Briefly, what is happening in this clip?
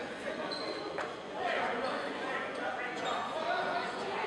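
A basketball bouncing on a hardwood gym floor, with a few sharp knocks and brief high squeaks, echoing in a large gym.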